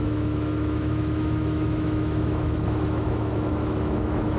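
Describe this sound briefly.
Bass boat's outboard motor running under way.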